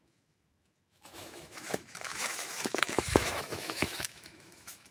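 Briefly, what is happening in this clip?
Leaves and twigs rustling and crackling as hands work sticks and a vine into the ground to set a snare trap.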